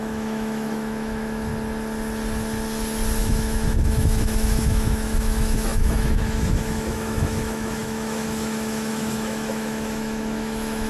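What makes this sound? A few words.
electric motor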